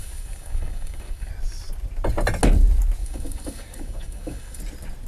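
A single loud thump on a small fishing boat about two and a half seconds in, with a few fainter knocks around it, while a freshly landed ling is unhooked; a low rumble runs underneath.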